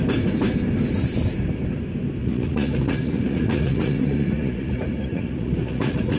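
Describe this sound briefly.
PKP Intercity passenger coaches rolling past at the platform: a steady, heavy rumble of wheels on rail with irregular sharp wheel clicks over the rail joints.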